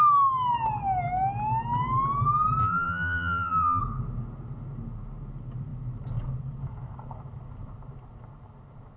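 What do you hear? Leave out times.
Police car siren wailing, rising and falling slowly in pitch through about two cycles.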